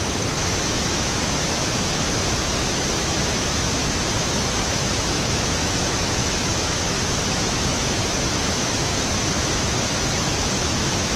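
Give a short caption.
Steady rushing noise of a Boeing 787 flight deck in cruise, with a thin high hiss on top and no change in level.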